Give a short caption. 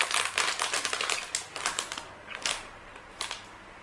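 Crisp rosemary protein schiacciatine crackers being chewed.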